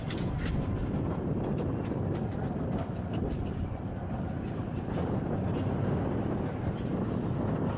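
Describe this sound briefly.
Steady low rumble of a moving vehicle and its road noise.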